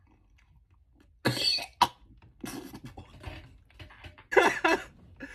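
A man coughs and splutters on a mouthful of fried pickle dipped in too much ranch, starting about one and a half seconds in, then breaks into bursts of laughter.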